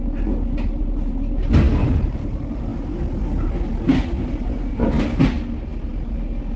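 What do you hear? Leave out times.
Cologne Stadtbahn car running along the track, heard from inside the car: a steady low rumble with scattered clicks and knocks.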